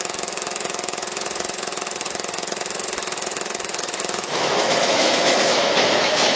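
Action Army AAP-01 gas blowback airsoft pistol firing on full auto: a very fast, even stream of shots lasting about four and a half seconds. Then it stops and a louder, more irregular noise takes over.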